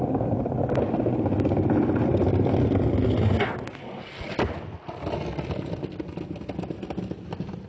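Skateboard wheels rolling over rough paving stones, the rumble building for a few seconds and then dropping away as the board leaves the ground. One sharp crack of the board landing comes about four and a half seconds in, followed by quieter rolling.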